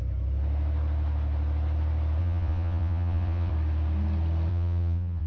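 Lifted Jeep Cherokee's engine running under load at steady revs as it climbs a rock ledge, dropping off about five seconds in.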